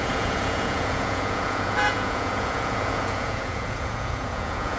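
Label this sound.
traffic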